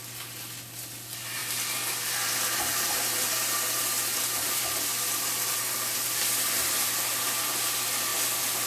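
Marinated salmon fillets sizzling in a hot frying pan as they are turned over with tongs, the sizzle swelling about one and a half seconds in and then holding steady: the sizzle wanted from a properly hot pan.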